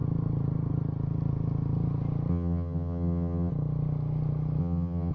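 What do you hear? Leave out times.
Suzuki GSX-S125's small single-cylinder four-stroke engine running as the motorcycle rides at town speed.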